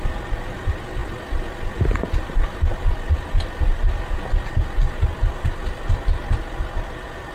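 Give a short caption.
Kitchen tap running into a stainless-steel sink, filling it with dish water.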